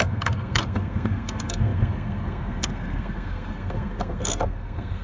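Socket ratchet clicking in short, irregular strokes as it runs down the mounting bolt of a power steering reservoir, with a louder clink near the end.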